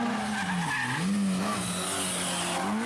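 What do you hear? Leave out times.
Peugeot 106 rally car's four-cylinder engine revving hard, its pitch climbing and dropping repeatedly through gear changes and corners, with tyres squealing at times. The sound breaks off abruptly a few times where different passes are cut together.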